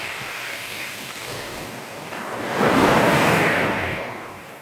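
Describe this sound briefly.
Small sea waves breaking on a pebble beach.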